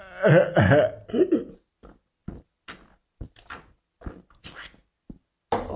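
A man drinking from a can of Coke Zero: a short loud vocal sound about half a second in, then a series of small swallowing gulps and clicks over about three seconds, ending in a breathy exhale.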